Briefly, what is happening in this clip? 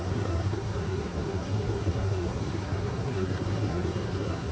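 Steady low rumble and hiss of Airbus A320 cockpit noise in a flight simulator on autopilot approach with the gear down, holding level with no change.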